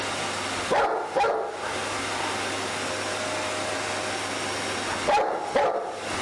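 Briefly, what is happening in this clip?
Vacuum cleaner running steadily with a constant hum, while a Dogue de Bordeaux barks at its hose in four short bouts.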